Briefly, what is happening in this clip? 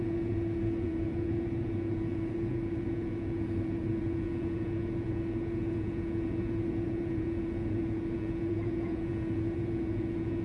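Steady drone of a farm sprayer's engine and running gear heard from inside the closed cab, a constant hum over a low rumble.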